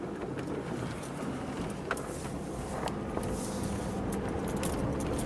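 Vehicle engine and tyre noise heard from inside the cab while driving on a snowy road, gradually getting louder as it picks up speed, with a few light clicks.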